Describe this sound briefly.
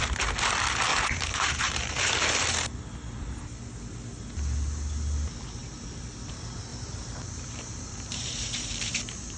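Crinkling, rustling handling noise from hands working food and paper, in two stretches.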